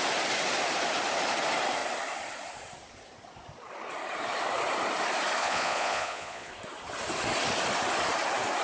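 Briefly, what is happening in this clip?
Small waves breaking on a sandy beach and washing up the shore.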